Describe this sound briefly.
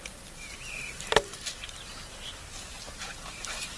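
A black dog and a white standard poodle sniffing and rustling through grass and a pile of dry twigs.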